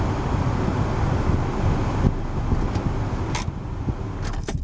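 Steady engine and ventilation-fan noise inside a small car's cabin, with a click about three and a half seconds in. Near the end a few more clicks come and the noise drops away sharply as the car is switched off after parking.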